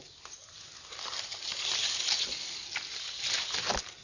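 Leaves and twigs rustling and crackling, building up about a second in, with one sharp snap near the end.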